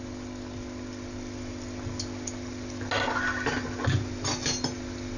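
Metal spoon clinking and scraping against a frying pan while semolina jamun balls fry in oil. It brings a cluster of sharp clinks about halfway through, over a faint, steady background.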